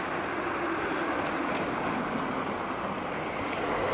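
Street ambience: a steady hum of road traffic.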